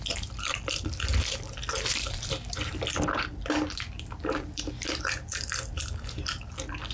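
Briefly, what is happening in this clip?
Gloved fingers squeezing and pulling apart sticky, sauce-coated braised beef feet: wet squelching with many small sticky clicks and crackles, irregular and continuous.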